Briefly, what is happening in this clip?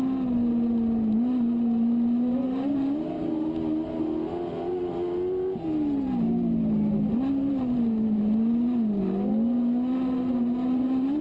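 Dwarf race car's motorcycle-derived engine heard from on board at racing speed on a dirt oval.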